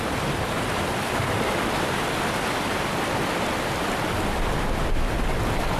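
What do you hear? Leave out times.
Sea waves washing in and drawing back, a slow rushing that swells and fades.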